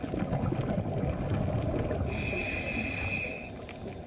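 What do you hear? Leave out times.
Scuba regulator breathing heard underwater.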